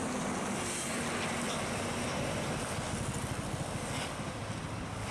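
Tour bus driving past close by, its engine running and tyres on the road giving a steady loud traffic noise.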